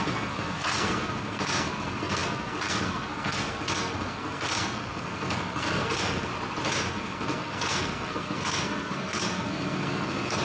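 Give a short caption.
Small engine of a home-built front-wheel-drive motorcycle, just started and running.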